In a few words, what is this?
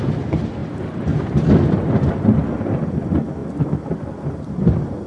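thunderstorm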